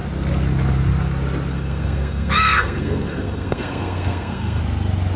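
A single crow caw about two seconds in, over a steady low hum.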